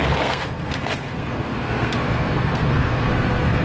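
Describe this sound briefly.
A person eating cheese fries close to the microphone, with chewing and food handling, over a steady rumble of road traffic.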